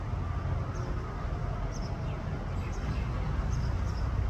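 Steady low rumble of engines and road traffic, with a bird giving short high chirps about once a second.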